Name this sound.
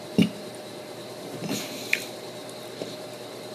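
breathing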